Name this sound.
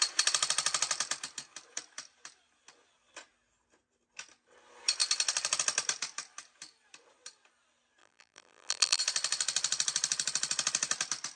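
jackhammer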